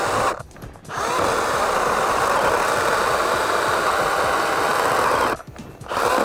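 Makita MUC101D 18V cordless handheld chainsaw running and cutting through leftover branch wood. It stops briefly just under half a second in and again about five and a half seconds in, then starts again each time.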